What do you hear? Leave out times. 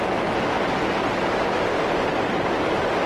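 Powered parachute's engine and propeller running steadily in cruise flight, heard from on board with wind rushing over the microphone.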